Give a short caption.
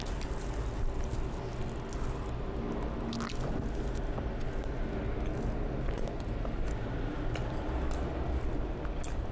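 Close-miked eating sounds.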